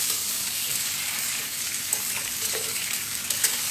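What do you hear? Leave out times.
Spaghetti sizzling in olive oil in a stainless steel pan over a gas flame while it is tossed with metal tongs, a steady hiss with a few sharp clicks of the tongs against the pan.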